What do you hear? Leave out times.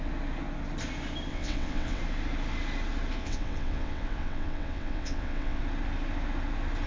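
Mercedes-Benz Citaro G C2 articulated bus running, its engine a steady drone with scattered clicks and rattles.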